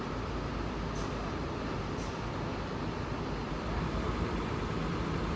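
Heavy bus engine running, with a steady low rumble.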